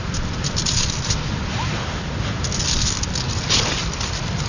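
Small screw-on propane-butane canister stove burning steadily under a pot, a continuous low rumble, with a few light clicks and rustles over it.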